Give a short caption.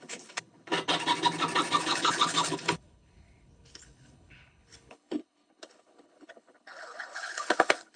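Clear wire-reinforced flexible dust-collection hose being handled and fitted.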